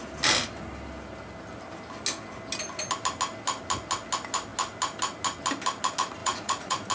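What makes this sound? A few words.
hand tool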